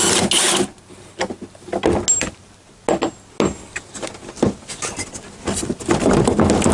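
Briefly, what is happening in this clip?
Cordless impact driver loosening a lawn mower's steel blade bolt: a few short bursts.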